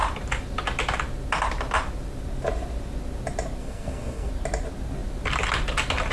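Typing on a computer keyboard: key clicks in short, irregular bursts with pauses between, the densest run near the end.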